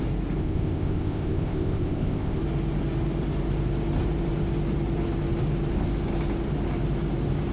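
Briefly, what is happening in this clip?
Scania N230UD double-decker bus under way, heard from the upper deck: its diesel engine and drivetrain drone steadily, with frequent small rattles from the interior fittings.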